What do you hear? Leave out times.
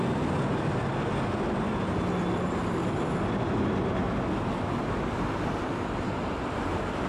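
Boeing 767 climbing out after takeoff, its twin jet engines making a loud, steady rushing roar.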